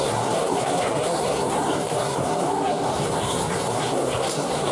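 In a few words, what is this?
water tap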